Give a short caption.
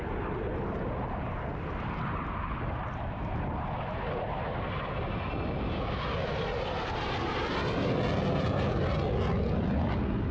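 F-16 Viper fighter jet making a pass overhead.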